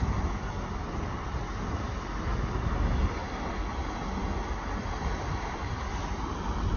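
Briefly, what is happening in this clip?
Steady rushing splash of a fountain jet falling back into a pond, over a low rumble of wind on the microphone.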